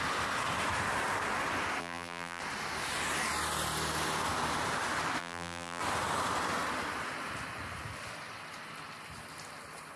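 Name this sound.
car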